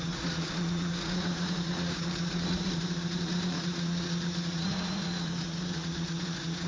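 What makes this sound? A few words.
quadcopter drone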